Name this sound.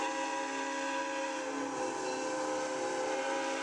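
steam whistle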